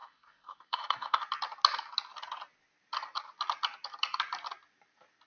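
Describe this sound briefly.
Typing on a computer keyboard: rapid key clicks in three bursts with short pauses between them.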